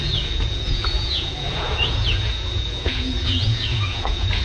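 Forest ambience: scattered short, high chirps and squeaks, several in quick pairs, over a steady high-pitched whine and a low rumble.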